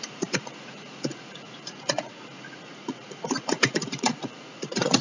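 Computer keyboard being typed on: scattered keystrokes at first, then quicker runs of keys from about three and a half seconds in.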